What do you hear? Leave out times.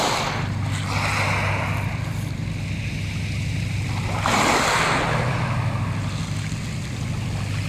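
Small waves washing in and out on a pebble shore.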